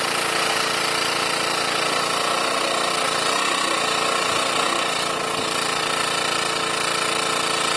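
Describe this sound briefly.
Engine of a large-capacity water pump running steadily at a constant pitch.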